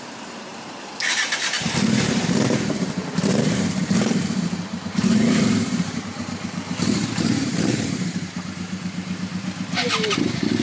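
Japanese V-twin motorcycle engine cranked on its electric starter and catching about two seconds in, then blipped with a series of short throttle revs before settling into a steady idle near the end.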